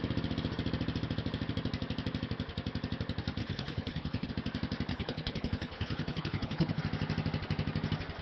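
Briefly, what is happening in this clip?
Racing lawn mower engine running through a short open header pipe, a loud, fast, even firing beat.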